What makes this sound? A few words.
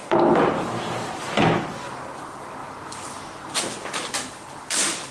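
wood knock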